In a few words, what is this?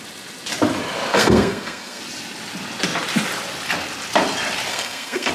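frying pan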